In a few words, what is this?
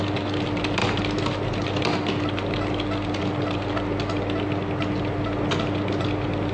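hum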